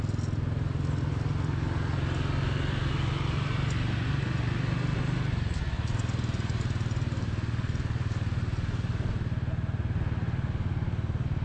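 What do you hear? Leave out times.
Motorcycle running steadily while being ridden, with a constant low rumble of engine and road noise.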